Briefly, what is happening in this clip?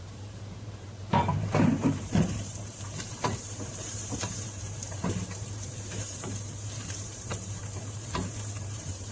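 Chopped onions and whole spices frying in oil in a nonstick pot, sizzling steadily.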